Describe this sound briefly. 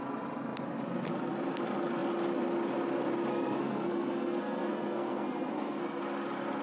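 Helicopter hovering low overhead: a loud, steady rotor and engine drone with a held hum.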